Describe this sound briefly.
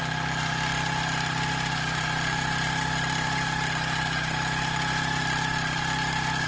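Small engine of a motorized pesticide sprayer running at a steady, unchanging speed while the spray lance is in use: a constant hum with a steady whine over it.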